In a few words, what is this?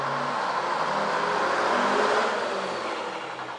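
diesel truck engine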